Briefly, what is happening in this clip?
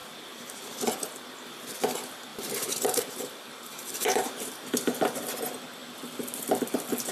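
Knife slicing through roasted pork belly on a wooden cutting board.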